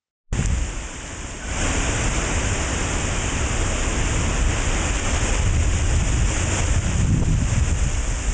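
Steady wind-and-rain noise of a severe thunderstorm, with low rumble on the microphone. It starts after a brief silence and gets louder about two seconds in.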